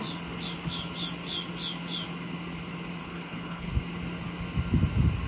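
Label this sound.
machine hum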